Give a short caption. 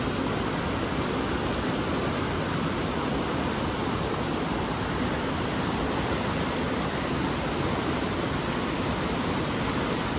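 Mountain river rapids: white water rushing steadily over and around boulders, a dense, unbroken noise.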